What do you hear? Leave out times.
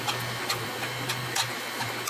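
A spoon clicking and scraping against a speckled nonstick skillet and a glass baking dish while meat filling is scooped and spread into zucchini halves.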